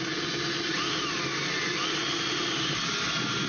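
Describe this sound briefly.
Ryobi 18-volt cordless drill boring a bridge pin hole down through a guitar bridge. The motor runs at a steady whine that dips and rises in pitch briefly.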